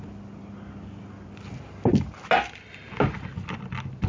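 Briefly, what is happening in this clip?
Small metal hose fittings clinking and clicking as they are handled: a compression nut and olive being worked onto a metal coolant pipe.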